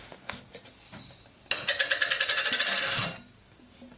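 Glass whisky bottle being pulled out of a cardboard presentation tube: a rapid, juddering scrape lasting about a second and a half, with a faint click before it.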